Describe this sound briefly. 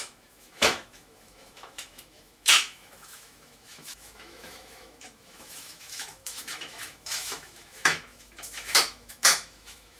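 DYU T1 folding e-bike being unfolded by hand: rattling and knocking as the magnesium-alloy frame and handlebar stem are swung into place, with several sharp clacks as the hinges latch.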